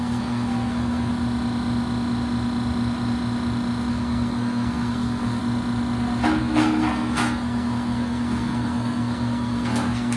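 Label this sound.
spray gun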